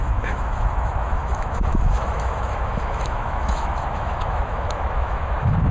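Wind rumbling on the microphone with handling bumps, one louder thump about one and a half seconds in.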